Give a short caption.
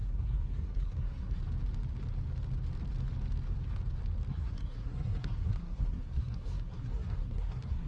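Car driving on a rain-soaked road, heard inside the cabin: a steady low rumble of engine and road noise with a fainter hiss from the tyres on the wet road.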